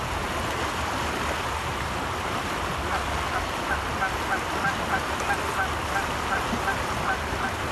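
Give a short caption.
Steady rush of fast, rough river water.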